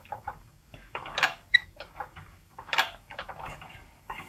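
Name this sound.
hydraulic press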